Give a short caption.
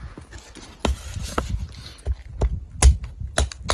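Hatchet splitting kindling on a wooden chopping block.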